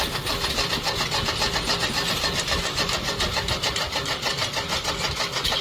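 Motor-driven chaff cutter running and chopping green cane stalks as they are fed in, a steady machine run with rapid, regular chopping strokes.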